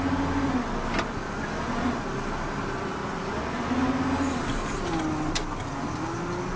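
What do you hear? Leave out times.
The Volvo BM L70 wheel loader's six-cylinder Cummins diesel engine runs under working load, heard from inside the cab.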